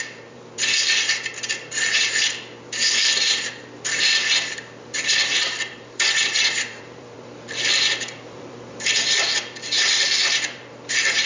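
A 16 TPI hand thread chaser scraping male threads into a wooden spigot spinning on a lathe at about 350 RPM: a rasping pass roughly once a second, about a dozen in all, as the chaser is traversed across the work again and again.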